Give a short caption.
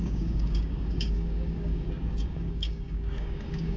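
Airliner cabin during the landing rollout: a steady low rumble from the wheels and engines as the jet slows on the runway, under a scatter of sharp clicks and rattles from cabin fittings.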